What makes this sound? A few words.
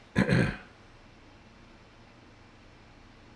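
throat clearing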